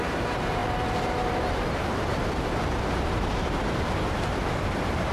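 Steady harbour ambience: a low rush of wind and water, with a faint hum that fades out a little over a second in.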